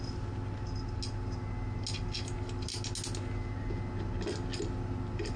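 Small metal screws and the plastic fan frame being handled against 3D-printed drive mounts: scattered light clicks and clinks, several in quick succession about two and a half seconds in.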